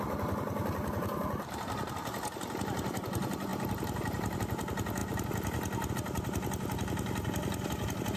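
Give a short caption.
Two-wheel walking tractors (power tillers) running steadily while their cage wheels churn through a flooded rice paddy. The engine sound shifts abruptly a few times.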